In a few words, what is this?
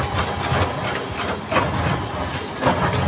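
excavator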